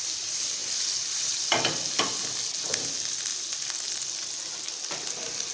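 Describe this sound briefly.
Butter melting and sizzling in a hot non-stick frying pan.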